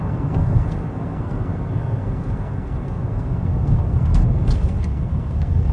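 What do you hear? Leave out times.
Car driving.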